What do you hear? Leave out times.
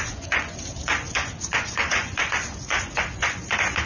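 Two pairs of asalato (kashaka), seed-filled shells joined by a cord, played freestyle.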